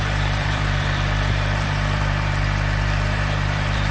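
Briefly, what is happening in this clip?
Steady low hum of running aquarium equipment such as an air pump, with an even hiss above it.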